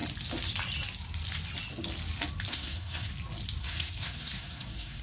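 Running water splashing steadily while a fixie bicycle is washed, with scattered light knocks and clicks.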